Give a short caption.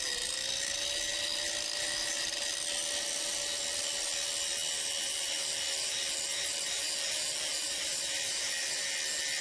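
Angle grinder running under load as its disc grinds the cutting edge of a steel lawn mower blade to sharpen it: a steady motor whine that wavers slightly as the disc bears on the steel, under a harsh grinding hiss.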